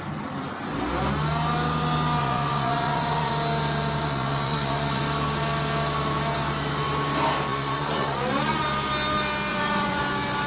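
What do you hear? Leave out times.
Heavy engine machinery running hard on a drilling rig.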